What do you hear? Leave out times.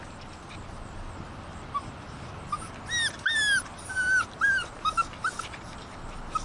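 Six-week-old Alaskan Malamute puppies whimpering and yipping in short, high, falling cries. The cries come in two main bunches, with a few lone cries between.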